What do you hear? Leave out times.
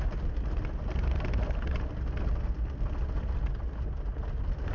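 Cabin noise of a Jeep Wrangler YJ driving on a dirt road: a steady low rumble from the engine and tyres, with frequent small knocks and rattles from the body over the rough track.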